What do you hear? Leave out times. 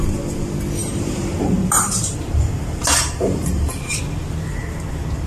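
Light clinks of a small stainless-steel bowl against a large steel plate as chopped coriander is tipped onto the flour. There are four or five separate short clinks.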